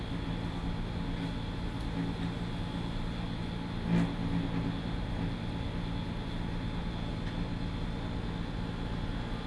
Zhongli Station - On the platform
Noise air conditioning unit, Mobile voice, Sound broadcasting station, By train arrived and the exerciseSony, PCM D50 + Soundman OKM II
Taoyuan County, Taiwan, 16 September 2013